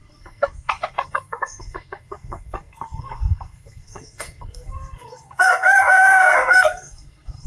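Red junglefowl rooster clucking in a quick run of short notes, then crowing once near the end: a single short crow of about a second, the loudest sound here.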